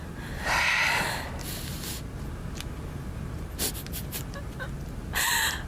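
A young woman breathing out audibly twice, each breath under a second long, about half a second in and again near the end, over faint room tone.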